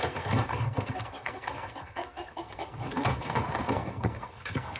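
Irregular light clicks and knocks of plastic toys, a toy dump truck and small plastic tools, being handled and set down on a wooden surface.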